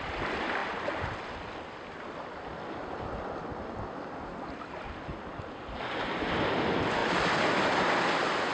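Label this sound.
ocean waves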